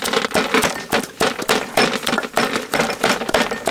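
Cleaver chopping raw meat on a round wooden chopping block, rapid steady strokes at about four a second.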